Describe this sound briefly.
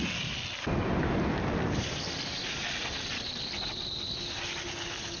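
Loud wind and road noise on the microphone, broken off abruptly by several edits, with a high bicycle brake squeal over two stretches.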